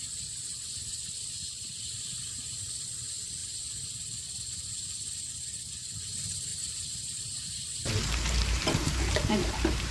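Pork belly and other meat sizzling on an electric grill pan, a steady high hiss. From about eight seconds in, it grows louder and sharp clinks and clattering join in as tongs work the meat.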